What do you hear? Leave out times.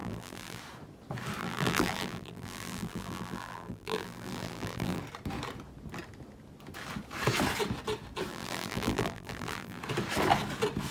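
Paper and card rustling and sliding as the pull tab of a paper pop-up mechanism is pulled and pushed back and forth, its folded parts rising and collapsing in repeated swishes.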